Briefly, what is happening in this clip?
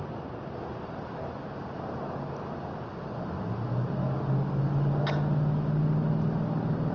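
Freight train's covered hopper cars rolling away on jointed track, the rumble slowly fading.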